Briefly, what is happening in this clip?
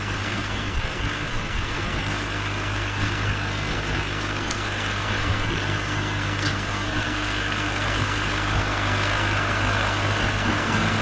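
Engine of garden machinery running steadily at an even speed.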